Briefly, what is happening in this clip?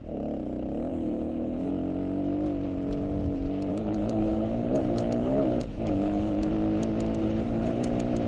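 KTM off-road motorcycle engine revving up and down as it is ridden, with its pitch rising and falling.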